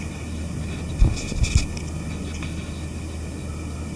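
Handling noise: two short, soft thumps about half a second apart, over a steady low room hum.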